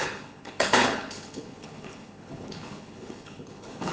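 Plates and cutlery knocked on a table: two sharp knocks near the start, under a second apart, then faint light clicks of handling.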